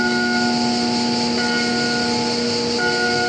Saintes-Maries-de-la-Mer, Frankreich - Château d'Avignon en Camargue - Ambience 'Le domaine des murmures # 1'
Château d'Avignon en Camargue - Ambience 'Le domaine des murmures # 1'.
From July, 19th, to Octobre, 19th in 2014, there is a pretty fine sound art exhibiton at the Château d'Avignon en Camargue. Titled 'Le domaine des murmures # 1', several site-specific sound works turn the parc and some of the outbuildings into a pulsating soundscape. Visitors are invited to explore the works of twelve different artists.
In this particular recording, you will notice sounds from different works by Julien Clauss, Emma Dusong, Arno Fabre, and Franck Lesbros, the drone of the water pump from the nearby machine hall as well as the sonic contributions of several unidentified crickets, and, last but not least, the total absence of sound from an installation by Emmanuel Lagarrigue in the machine hall.
[Hi-MD-recorder Sony MZ-NH900, Beyerdynamic MCE 82]
14 August 2014, ~14:00